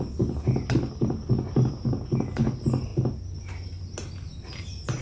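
Spoon stirring a thick glue slime mixture in a plastic cup, a soft rhythmic knocking about three times a second that fades out about three and a half seconds in.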